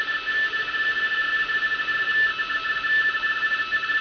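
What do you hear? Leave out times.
Radioteletype (RTTY) signal from a shortwave receiver: a steady two-tone warble, the two tones close together in pitch, over a bed of band hiss. This is a German coastal navigation-warning broadcast being received and decoded as text.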